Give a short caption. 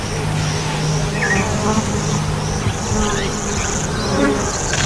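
Insects shrilling in the grass.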